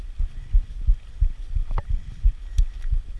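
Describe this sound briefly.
Low rumbling buffeting on an action camera's microphone while a mountain bike is ridden uphill.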